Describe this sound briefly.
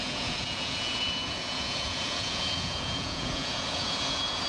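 McDonnell Douglas DC-10 jet engines whining over a steady rumble, the whine rising slowly in pitch as an engine spools up during start while the aircraft is pushed back.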